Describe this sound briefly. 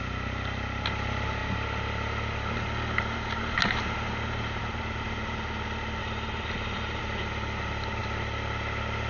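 BMW R1200 GS boxer-twin engine running steadily while riding along a dirt track.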